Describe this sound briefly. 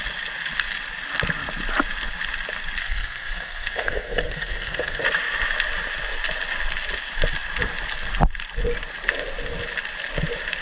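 Underwater sound picked up by a camera in its waterproof housing.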